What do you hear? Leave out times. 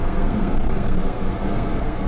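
Window air conditioner running loudly: a steady mechanical rumble and rush of air from the compressor and fan, with a low hum, starting suddenly.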